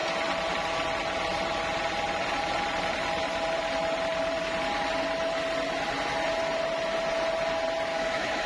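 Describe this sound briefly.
Large log band sawmill running steadily with a constant whine as its carriage carries a big wood slab through the blade.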